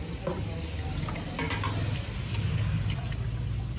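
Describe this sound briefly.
Steel ladle pouring oil and broth into a ceramic bowl, with a few sharp clinks of metal on crockery and pot, over a steady low hum.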